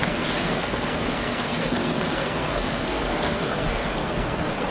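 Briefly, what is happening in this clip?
Steady outdoor field ambience, an even hiss with no distinct source.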